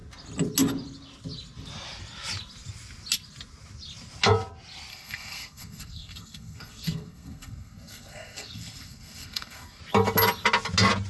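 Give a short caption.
A series of sharp metal clanks and knocks, some ringing briefly, as bolts, socket and impact wrench are handled against the skid steer's steel frame.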